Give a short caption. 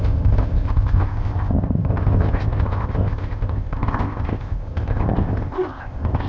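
Mountain bike descending a rough downhill trail at speed: steady wind rumble on the GoPro microphone, with the rattle and repeated knocks of the bike over rough ground.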